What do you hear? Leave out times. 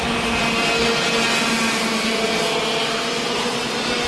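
Racing kart engines running at speed on track, a high steady engine note whose pitch shifts slightly a few times.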